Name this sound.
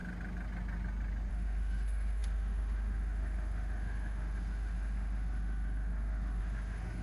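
SUV engine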